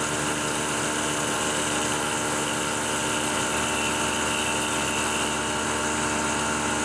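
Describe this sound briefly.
Vertical milling machine running at high spindle speed while a small 3/32-inch end mill cuts a narrow slot, fed steadily along it on a depth pass: a steady whine of several tones over a high hiss.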